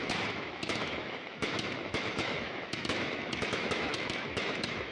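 Fireworks going off in quick succession: sharp bangs at a few per second, irregularly spaced, over a continuous rushing noise.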